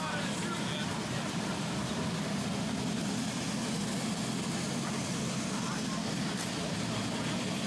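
A motor-vehicle engine running steadily at idle, with faint voices behind it.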